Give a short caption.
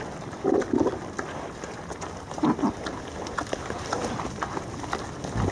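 Wild boar rooting and feeding in leaf litter, with continual rustling and small crunching clicks and scattered short grunts.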